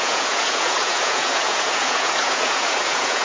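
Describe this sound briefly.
Waterfall and its stream rushing over rocks.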